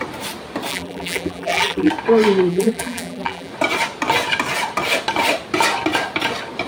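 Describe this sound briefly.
Metal spoon scraping cake batter out of an aluminium bowl into a baking tin, with scattered clinks of metal on metal.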